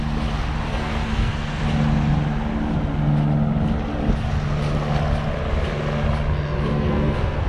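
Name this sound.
engine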